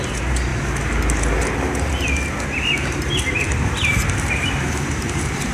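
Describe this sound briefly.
Outdoor street ambience: indistinct voices of people nearby over a steady low rumble.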